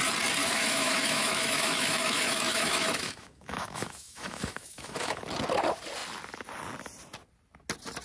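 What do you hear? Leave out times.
Hand ice auger drilling through lake ice.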